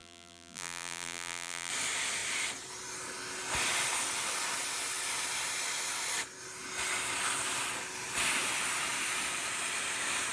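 Vacuum cleaner sucking up aluminium chips through its hose: a loud rushing hiss that starts suddenly about a second in and dips briefly three times as the nozzle moves over the panel.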